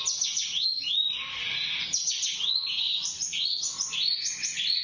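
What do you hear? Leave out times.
Caged long-tailed shrike (cendet) singing loudly: a fast, dense run of short notes.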